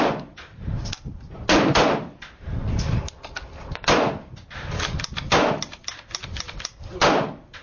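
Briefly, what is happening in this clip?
Gunshots on an open shooting range.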